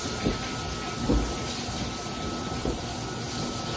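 A plastic spice shaker shaken over cubes of raw venison: a few soft taps over a faint steady hiss.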